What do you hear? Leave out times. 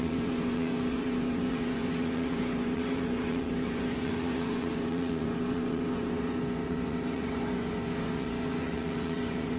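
Pressure washer running steadily with a constant hum, its spray hissing as it rinses a spray-on, rinse-off sealant off a car's honeycomb grille.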